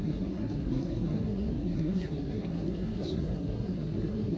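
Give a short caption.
Steady cabin noise of a jet airliner taxiing on the ground: an even, constant rumble with a low hum from the engines at idle.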